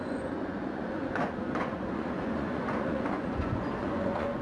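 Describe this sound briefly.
Articulated low-floor electric tram passing close by on street track, with a steady rumble and a faint held tone, and its wheels clacking sharply over rail joints several times, some in quick pairs.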